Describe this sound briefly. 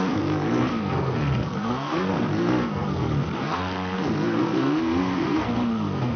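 Motocross racing ATV (quad) engine ridden hard, revving up and falling back over and over.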